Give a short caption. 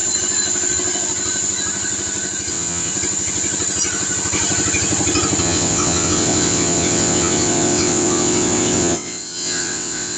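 T 36 vertical band sawmill running and sawing a sengon (albizia) beam as it is fed through the blade, a steady machine drone with the hiss of the cut.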